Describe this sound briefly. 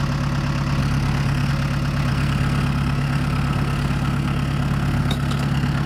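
Narrowboat's inboard marine engine idling steadily.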